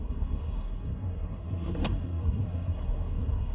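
Inside a car's cabin: the steady low rumble of the engine and road as the car creeps forward, with one sharp click about two seconds in.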